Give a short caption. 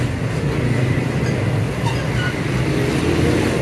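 Steady road traffic with engines running and vehicles passing.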